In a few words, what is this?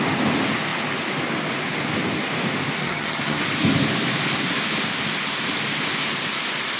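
thunderstorm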